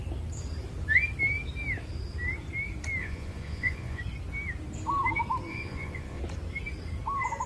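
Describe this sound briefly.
A person walking through tall grass: a rustling swish with crackles.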